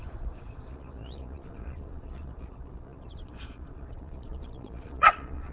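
A single short, loud dog bark near the end, over a steady low rumble.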